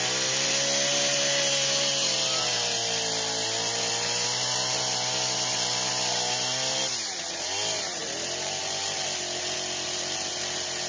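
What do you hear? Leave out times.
Chainsaw running steadily while cutting into a tree trunk to free a trapped leg.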